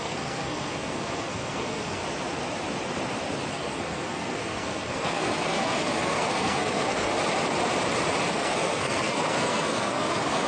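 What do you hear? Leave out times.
Shallow mountain stream rushing over rocks, a steady even rush of water.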